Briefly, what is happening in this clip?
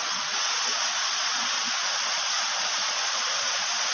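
Waterfall: the steady, hissy rush of falling water.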